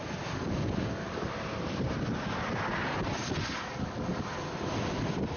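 Strong wind buffeting the microphone, with semi-trucks passing close by on the highway. The rush of one tractor-trailer's tyres and air swells about two and a half to three and a half seconds in.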